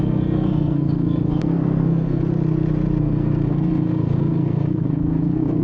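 Motorcycle engine running steadily with road and wind noise, heard from the rider's seat while riding in traffic.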